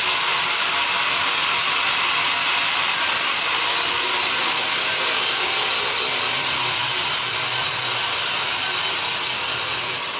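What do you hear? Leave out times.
Sawmill band saw cutting young pine timber: a steady high hiss and rasp from the blade running through the wood. It grows louder for two long stretches, each ending abruptly.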